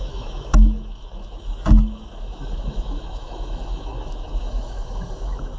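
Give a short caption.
Steady underwater hiss and wash of the sea, recorded underwater.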